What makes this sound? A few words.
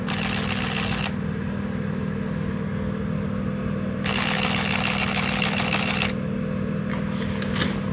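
fishing lure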